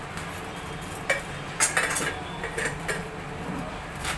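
A few light clinks and knocks of kitchen utensils, about six scattered through, over a steady low hum.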